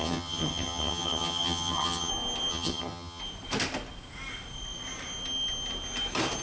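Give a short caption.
Radio-controlled toolbox cart driving, with a steady high whine and a few sharp knocks as it rolls across the patio.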